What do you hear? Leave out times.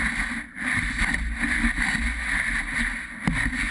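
Skis and a snowboard sliding and scraping over packed snow, picked up close to the snow surface, with a low rumble underneath.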